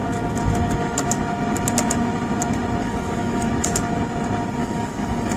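Laptop keyboard being typed on: a scattering of soft, irregular key clicks, one sharper click about three and a half seconds in, over a faint steady hum.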